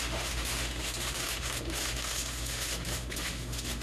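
Plastic food wrap crinkling and rustling as it is handled, in a dense run of small irregular crackles.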